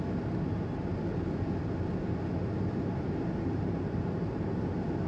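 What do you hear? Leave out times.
Steady road noise and engine hum heard inside a car cabin while driving along a highway: an even low rumble from the tyres and engine that does not change.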